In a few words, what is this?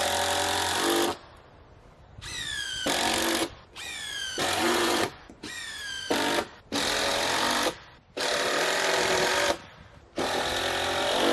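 impact driver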